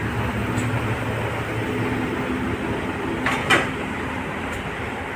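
Steady low background hum, with one sharp clink about three and a half seconds in: a steel serving spoon knocking against a steel pan of poha.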